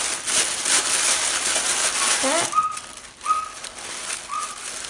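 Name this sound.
tissue paper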